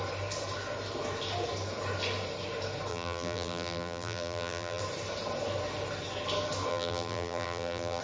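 Steady rush of running water, as from a tap or a refilling cistern, in a small tiled washroom.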